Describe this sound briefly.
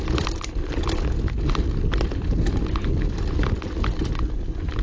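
Mountain bike descending a rough dirt trail: a constant rattle and clatter of the bike over roots and stones, over steady wind rumble on the camera microphone.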